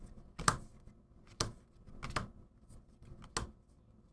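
Trading cards being flipped through by hand, each card sliding off the stack with a short, sharp snap, about one a second at an uneven pace.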